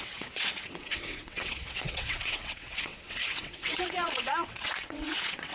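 Bundle of dry firewood sticks being handled, with sharp irregular clicks and rustles of wood on wood. A short burst of high voices sounds about three and a half seconds in.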